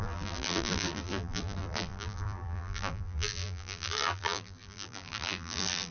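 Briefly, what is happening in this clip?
Cordless drill driving screws into a camper's aluminium edge trim.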